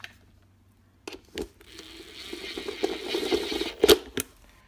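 Cordless drill with a hex bit running a set screw down into the metal hub of a surface cleaner's rotary head, the motor running steadily for about two seconds, followed by two sharp clicks near the end.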